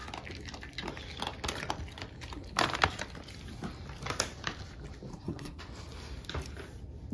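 Soft, irregular crinkling and crackling of treat packaging, with a louder crackle about three seconds in.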